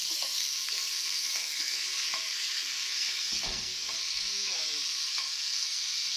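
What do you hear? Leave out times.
Chopped garlic sizzling in hot oil in an Instant Pot's stainless steel inner pot on sauté mode, a steady frying hiss, while a wooden spoon stirs it.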